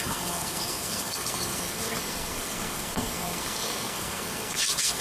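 Flies buzzing faintly and steadily in the open air. Near the end come a few quick brushing, rubbing strokes of hands working in flour.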